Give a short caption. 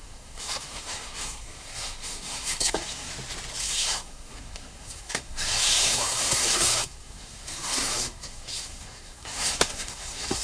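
Sheets of paper rustling and rubbing as a folded signature is opened, laid on the text block and smoothed flat, with the sewing thread drawn through its fold. There are spells of louder rustling.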